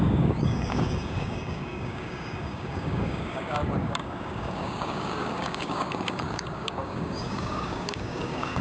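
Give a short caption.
Radio-controlled P-47 Thunderbolt model plane's engine and propeller droning as it flies overhead, the level swelling and dropping as it passes.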